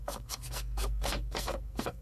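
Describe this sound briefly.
Hands handling paper journal pages: rustling, rubbing and many small taps and clicks, with a few sharper taps, over a steady low hum.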